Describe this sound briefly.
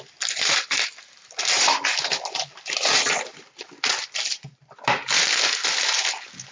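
Clear plastic shrink wrap crinkling and tearing as a sealed box of hockey cards is unwrapped.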